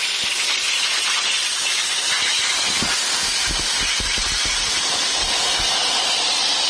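Atrix Omega HEPA pest vacuum running, air hissing steadily into the hose's narrow nozzle as it is drawn along a window sill, with a few low bumps around the middle.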